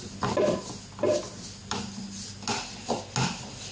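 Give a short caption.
Phillips screwdriver turning a small screw into the plastic laser battery cover of a circular saw.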